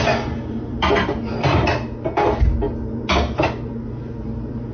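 Metal cooking pots and pans clanking and knocking together as a pot is fetched: a string of sharp clatters over the first four seconds, then quiet.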